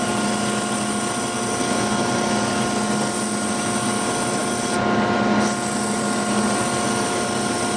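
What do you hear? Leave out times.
Wood lathe and 3/4 horsepower wall-mounted dust collector running steadily with a constant motor hum.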